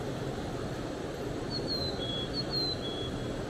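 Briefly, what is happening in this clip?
Steady hum and hiss of a Shinkansen bullet train standing at a station platform.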